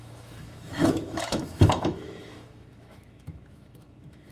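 Handling noise as an old Makita 4-inch belt sander's body is turned over and shifted on a wooden workbench: a cluster of scrapes and knocks from about a half to one and a half seconds in, then faint rubbing.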